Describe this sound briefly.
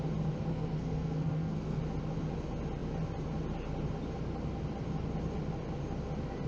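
MAN NG 313 articulated city bus engine running steadily, heard on board as a low drone.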